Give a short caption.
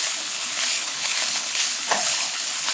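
Shredded cabbage and carrots sizzling in hot oil in a nonstick skillet while being stirred with a wooden spoon: a steady frying hiss with regular scraping strokes and a few knocks of the spoon on the pan.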